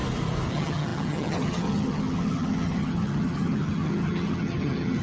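Street traffic: a motor vehicle engine running steadily with a low hum, over the general noise of the road.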